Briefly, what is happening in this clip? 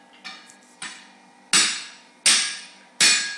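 Blacksmiths forging red-hot iron on an anvil, a hand hammer and a striker's sledge working together.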